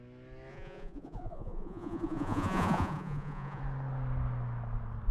Subaru Impreza STI drive around to the left
around, drive, Impreza, STI, Subaru